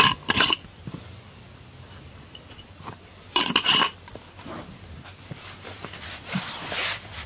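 Metal screw lid of a glass jar being handled and turned: sharp clicks and scrapes in two clusters, the loudest a run of four clicks about three and a half seconds in. A softer rustle follows near the end.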